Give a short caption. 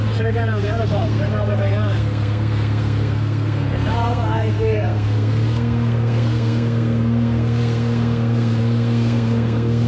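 Jet ski engine running at a steady cruising throttle, with the hull's spray and water rushing underneath. The engine note steps up and down a few times as the throttle changes.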